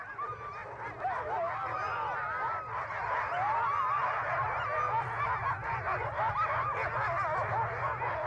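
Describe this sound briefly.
Many sled dogs yelping and whining at once, a dense chorus of overlapping cries that waver up and down in pitch.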